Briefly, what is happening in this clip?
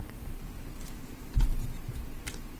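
Handling noises from trading cards and packs on a table.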